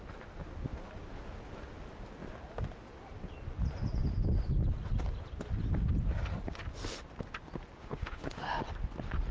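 Running footsteps on a dirt and gravel trail, with low thuds and rumbling as the handheld camera jolts with each stride. The footfalls come quick and regular in the second half.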